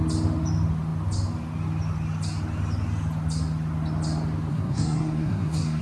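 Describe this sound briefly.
Small birds chirping and calling in short, scattered notes over a steady low hum.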